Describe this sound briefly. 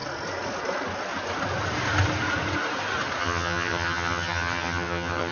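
HO scale model trains running on the layout track, with a steady electric motor hum and the rattle of wheels on the rails. It grows gradually louder as the trains come closer.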